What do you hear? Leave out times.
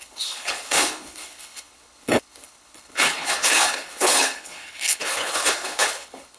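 Clatter of a kitchen range's bottom storage drawer being opened and rummaged through.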